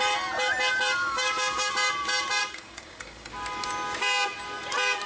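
Car horns honking from passing cars in a rapid run of short toots for about three seconds, then two more short honks near the end, in answer to roadside signs asking drivers to honk. Voices shout over the first honks.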